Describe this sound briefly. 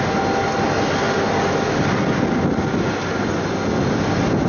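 Grain hopper wagons rolling slowly while being shunted, their steel wheels giving a steady squeal made of several high ringing tones over a rumble.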